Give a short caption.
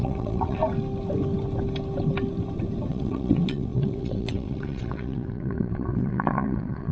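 Underwater sound picked up by a camera below the surface: a low rumble of moving water.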